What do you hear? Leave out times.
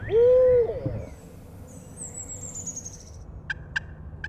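A man's voiced imitation of a barred owl's hoot, several short hoots in a rhythm and a longer final note, used as an owl locator call to make roosted wild turkeys gobble. A small bird's high, descending trill follows.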